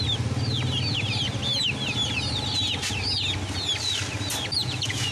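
A crowd of young chickens peeping nonstop: rapid, overlapping high cheeps that slide downward in pitch, over a low steady rumble.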